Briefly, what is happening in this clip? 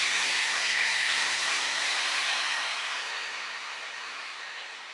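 An N700-series Tokaido Shinkansen train passing through the station at high speed.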